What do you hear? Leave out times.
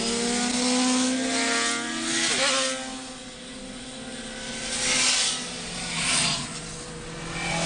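Steady road and engine noise inside a moving car.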